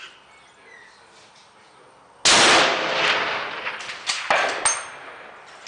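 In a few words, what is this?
rifle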